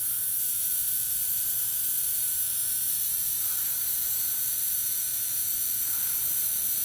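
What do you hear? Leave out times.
Coil tattoo machine buzzing steadily as it runs.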